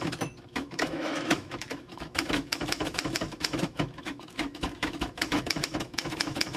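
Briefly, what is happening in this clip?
A 1952 Remington Super-Riter manual desk typewriter being typed on: quick runs of sharp clacks as the typebars strike the platen. The runs come in bursts broken by pauses.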